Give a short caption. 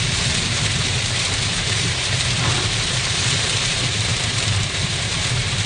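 Heavy rain falling on a car and the steady low rumble of the car driving on a flooded, wet road, heard from inside the cabin.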